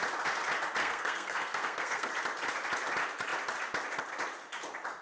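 Applause: dense, steady clapping that fades away near the end.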